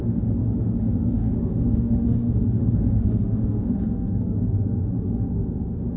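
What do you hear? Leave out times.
Steady low road and engine rumble inside a moving car's cabin.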